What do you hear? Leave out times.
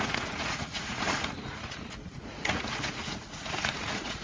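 Plastic sacks and plastic bags rustling and crinkling as they are rummaged through by hand, in a series of bursts with small clicks.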